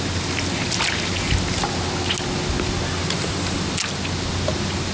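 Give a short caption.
Fishing rod and reel being worked during a retrieve: a few short, sharp clicks.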